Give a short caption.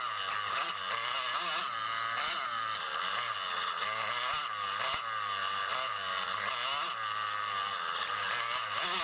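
Dirt bike engine heard close up from on the bike, running loud and continuously as it is ridden.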